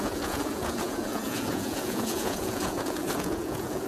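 Steel roller coaster train of a Bolliger & Mabillard stand-up coaster (Georgia Scorcher) running at speed through its track: a steady rumble of the wheels on the steel rails, mixed with wind rushing past the microphone.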